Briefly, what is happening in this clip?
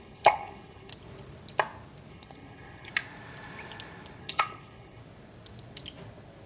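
Water drops falling into a sink onto its metal drain and the wet basin, each a short sharp plop.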